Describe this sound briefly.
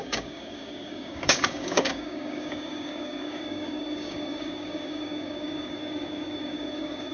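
Industrial sewing machine running steadily while stitching fabric, its motor humming, with a few sharp clacks.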